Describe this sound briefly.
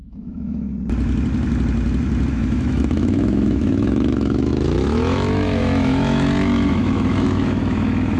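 ATV engine running under throttle.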